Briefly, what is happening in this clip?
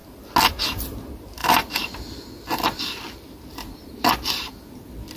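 Kitchen knife slicing green chillies on a wooden chopping board.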